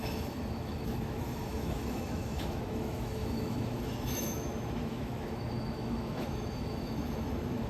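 Passenger train coaches rolling past close by: a steady rumble of wheels on track, with a few sharp clicks over the rail joints and brief thin wheel squeals.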